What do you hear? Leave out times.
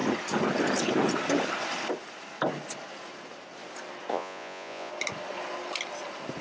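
A person climbing up onto a truck's deck.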